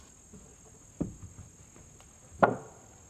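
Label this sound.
wooden board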